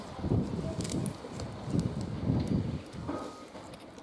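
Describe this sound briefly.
Southern Class 377 Electrostar electric multiple unit passing through at speed without stopping.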